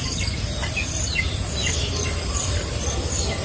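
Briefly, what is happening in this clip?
Outdoor ambience: faint, evenly repeating insect chirring and bird chirps over a steady low rumble, with a few sharp clicks.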